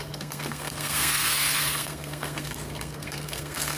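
Parchment paper crinkling as dried lemon zest is tipped off it into a spice grinder, with many small dry ticks and a soft hissing slide about a second in.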